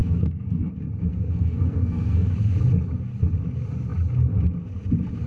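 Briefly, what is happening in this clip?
Wind buffeting the microphone over the engine of a small patrol boat running at speed through choppy water, with water rushing along the hull. The loud rumble rises and falls unevenly throughout.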